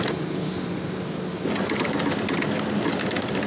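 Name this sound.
computer keyboard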